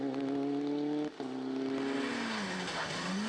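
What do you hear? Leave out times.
Rally car engines at full race pace, revving hard and rising and falling in pitch through repeated gear changes, one car after another.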